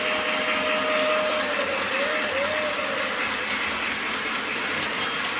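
Lionel model steam locomotive's whistle: one long blast that ends about one and a half seconds in, then two short blasts, over the steady running noise of model trains on the track.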